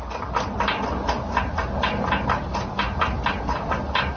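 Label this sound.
camshaft sprocket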